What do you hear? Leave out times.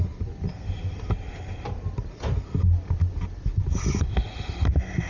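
Wind buffeting the microphone in uneven gusts.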